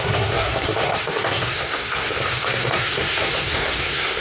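Spinach puri (palak puri) deep-frying in hot oil in a pan: a steady sizzle with many small crackles and pops.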